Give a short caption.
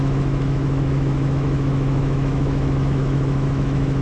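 Helicopter in flight: a loud, steady drone of engine and rotors with a constant low hum that does not change.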